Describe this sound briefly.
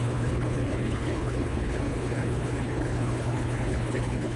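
Aquarium equipment running in a room full of fish tanks: steady trickling, bubbling water over a constant low hum.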